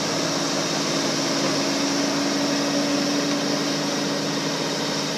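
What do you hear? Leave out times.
Tractor engine running under load while driving a power harrow, its rotating tines working through the soil, a steady mechanical noise that grows louder as the machine comes closer.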